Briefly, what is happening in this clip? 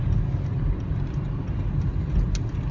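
Car interior noise while driving slowly: a steady low rumble from the engine and tyres, with a few light irregular ticks.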